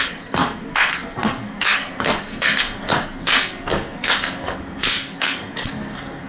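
Hand claps keeping a steady beat, about two and a half a second, each one short and sharp, with one louder clap about five seconds in.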